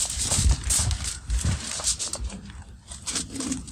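Aluminium foil crinkling and rustling as a foil-wrapped diffuser plate is handled and lowered into a charcoal kettle grill, with small knocks as it is set in place. It is loudest for the first two seconds or so, then quieter.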